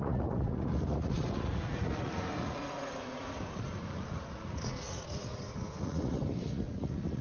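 Two-stroke racing kart engines running on the circuit, a whine of several overlapping notes falling in pitch as karts slow and pass, about one and a half to three and a half seconds in, over a dense low rumble.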